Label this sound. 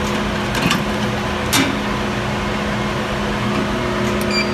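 fire alarm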